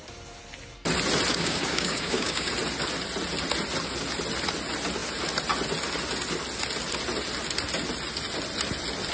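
Heavy rain and hail pelting a car, heard from inside it: a dense, steady drumming with a few sharper hits, starting abruptly about a second in after a quieter opening.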